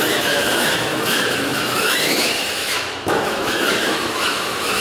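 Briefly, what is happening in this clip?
Radio-controlled scale monster truck driven hard over dirt-track ramps: its motor whines up and down in pitch, with several sharp knocks as the truck lands and hits the ramps, echoing in a large hall.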